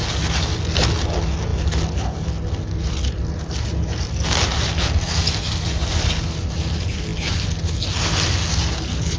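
Soft rustling and crinkling handling noise in uneven swells, over a low steady hum.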